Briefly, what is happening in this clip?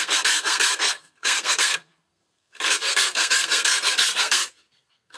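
A hand file rasps across the teeth of a hand saw clamped in a wooden saw vise, sharpening the teeth. Light handling knocks and clicks come first.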